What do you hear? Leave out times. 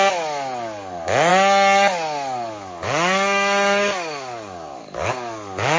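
Two-stroke chainsaw bucking a thin downed log into short pieces.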